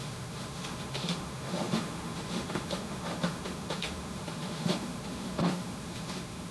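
Origami paper being handled and creased flat against a tabletop: a series of small, irregular paper ticks and taps, the loudest about five and a half seconds in.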